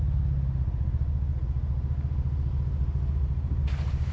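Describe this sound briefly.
Ford Bronco engine running at low revs on an off-road trail, a steady low rumble, with a few knocks and rattles from the vehicle going over rough ground.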